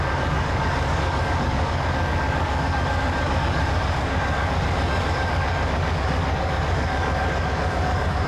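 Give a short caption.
Norfolk Southern diesel locomotives, six on the head end of a loaded coal train, working under load as they draw steadily closer with a deep, constant engine rumble.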